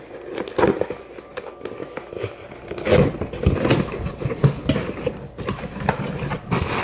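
Cardboard box flaps being pulled open by hand: irregular scraping and rustling of cardboard and the crinkle of bubble-wrap packing, with sharper knocks about one second and three seconds in.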